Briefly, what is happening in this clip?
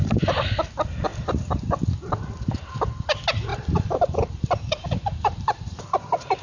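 A flock of chickens clucking in short, rapid, soft calls while they peck at food.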